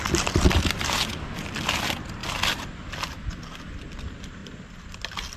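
Scissors cutting through roasted fish: a run of crackling, crunching snips, densest in the first half and thinning out after.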